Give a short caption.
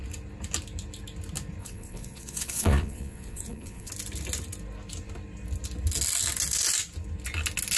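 Small clicks and handling noises of hands working inside an opened Xiaomi Redmi 9T smartphone.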